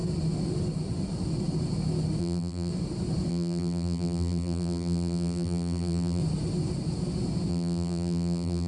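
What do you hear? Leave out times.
Airbus A320-214's CFM56 jet engines running steadily at low thrust while the aircraft taxis, heard inside the passenger cabin: a steady low hum with a high engine whine above it.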